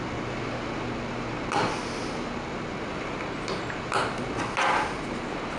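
About half a dozen sharp plastic clicks from the buttons of handheld gate remote controls being pressed and the fobs handled, as a Top B cloning remote is programmed from a BFT remote. The loudest click comes about four and a half seconds in.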